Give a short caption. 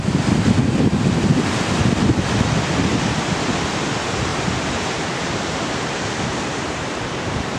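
A fast mountain river rushing over rocks, a steady full hiss, with wind on the microphone.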